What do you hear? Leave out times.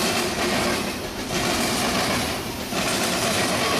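Double-stack intermodal freight train rolling by.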